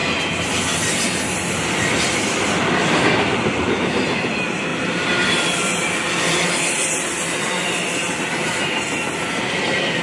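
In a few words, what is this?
freight train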